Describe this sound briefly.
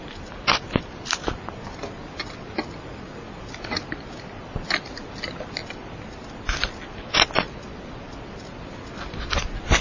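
Handling noise from fingers on the camera and pieces: sharp clicks and taps, several in close pairs.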